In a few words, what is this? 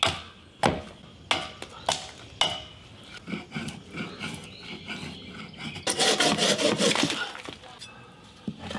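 hatchet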